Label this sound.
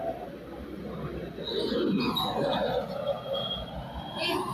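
voice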